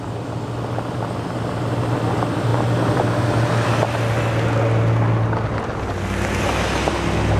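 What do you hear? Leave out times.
Pickup trucks and a Jeep driving past on a gravel road, engines running steadily under the crunch and rumble of tyres on gravel.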